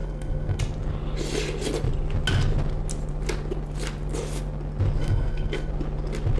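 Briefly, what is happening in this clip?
Close-miked eating sounds: wet chewing and mouth smacks of fish stew, with scattered clicks and scrapes of a plastic spoon against a glass bowl. A steady low hum runs underneath.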